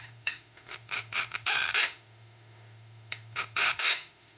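A hand file scraped in short strokes across the hardened steel outer race of a 6205 ball bearing. The strokes are loudest about two seconds in and again near four seconds. This is a file hardness test: the file skates over the race without marking it, a sign that the steel is hard enough.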